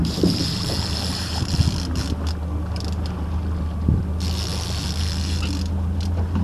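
A boat engine runs steadily at trolling speed with a low hum. A high whirr from a fishing reel comes in twice, for a second or two each time, while a hooked fish is played.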